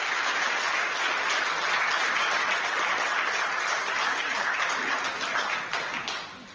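Audience applauding, dying away about six seconds in.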